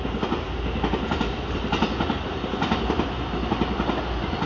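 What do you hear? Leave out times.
Electric train running along the tracks, its wheels clattering quickly and irregularly over rail joints, over a steady low rumble.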